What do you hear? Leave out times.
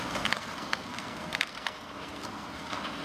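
Tracked excavator working a pile of demolition rubble: timber and brick crunching and splintering under its bucket, with many sharp knocks and cracks over the steady running of its engine.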